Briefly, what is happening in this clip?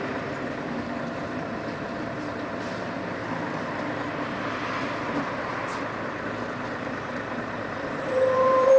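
Inside a 1996 Scania CN113CLL city bus on the move: its engine and drivetrain running under way.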